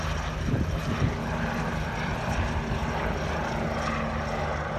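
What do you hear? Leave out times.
Helicopter flying close by: a steady low pulsing of the rotor under a droning engine tone.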